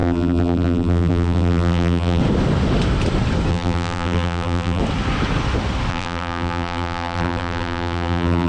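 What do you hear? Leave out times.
A car's engine and road rumble heard from inside the cabin, steady and low.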